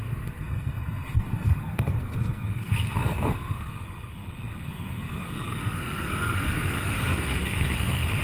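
Wind buffeting a helmet-mounted camera's microphone during a parachute descent under canopy: a steady low rumble, with a sharp knock a little under one and a half seconds in and a few lighter bumps just after, and a hissing rush building near the end.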